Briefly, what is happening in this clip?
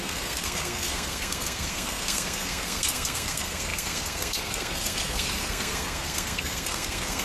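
Steady rain falling, with many separate drops ticking close by on wet surfaces.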